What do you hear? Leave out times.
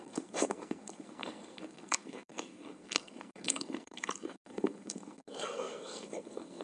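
Close-miked chewing and biting as a man eats chicken curry with roti by hand: wet mouth sounds with many irregular sharp crunches and clicks.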